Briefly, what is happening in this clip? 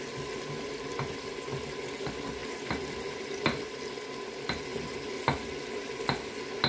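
Chicken pieces sizzling as they fry in oil in a clay pot, stirred with a wooden spoon that clicks and knocks against the pot.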